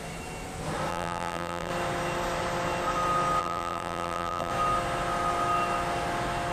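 Industrial machinery running steadily: a continuous mechanical hum with several steady whining tones laid over it, getting louder about half a second in.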